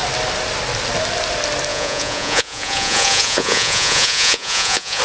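Sliced onions and chopped ginger sizzling in hot sunflower oil in an aluminium wok. A little under two and a half seconds in, a spatula starts stirring, and the sizzle comes in louder, uneven surges with short scrapes against the pan.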